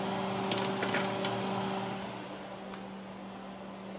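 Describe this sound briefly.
Diced onions sizzling in a little oil in a nonstick pot.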